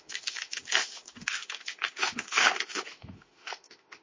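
Foil wrapper of a 2011-12 Upper Deck SP Authentic hockey card pack crinkling and tearing as it is ripped open: a quick run of rustles that thins to a few clicks near the end.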